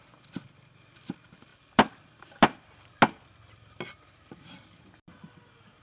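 A cleaver chopping fresh green herbs on a thick wooden chopping block: about seven sharp, unevenly spaced chops, the three loudest in the middle.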